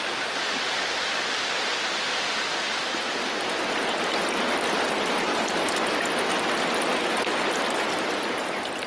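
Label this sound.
waterfall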